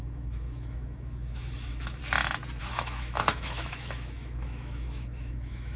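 Page of a picture book being turned by hand: a few short paper rustles and a scrape in the middle, over a steady low hum.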